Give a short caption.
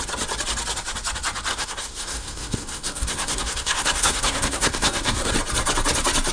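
Small brush scrubbing quickly back and forth over gold leaf laid on a tray, sweeping off the loose leaf that has not stuck to the gilding size.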